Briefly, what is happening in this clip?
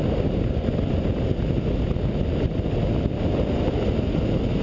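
Motorcycle cruising at a steady speed, heard from the bike itself: an even, low rumble of engine, tyre and wind noise, with wind buffeting the microphone and no change in pace.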